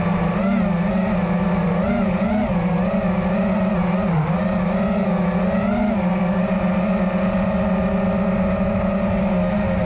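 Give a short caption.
The four 2306 2500kv brushless motors and props of a 5-inch FPV freestyle quadcopter on 4S, heard up close from on board, whining steadily under moderate cruise throttle.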